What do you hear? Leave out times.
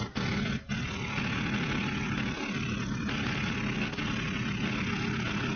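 Pneumatic impact wrench running on a rear shock absorber's upper mounting bolt.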